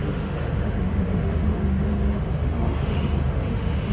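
Street traffic noise: a steady low rumble of a motor-vehicle engine running close by.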